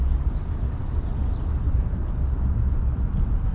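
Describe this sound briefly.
Street traffic: cars passing through an intersection over a steady low rumble.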